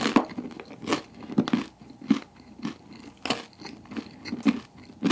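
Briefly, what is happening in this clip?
Bites and chewing of a crisp, crusty pollock roe baguette topped with mayonnaise.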